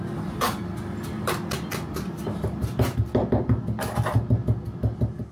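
Silicon carbide sand mold mix being packed and tapped down around a pattern: a run of taps and knocks, coming faster and louder from about halfway, over a steady low hum. It cuts off suddenly just before the end.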